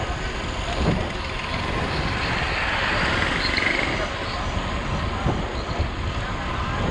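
Wind buffeting the microphone of a camera on a moving road bicycle, mixed with tyre and road noise: a steady low rush that holds even throughout.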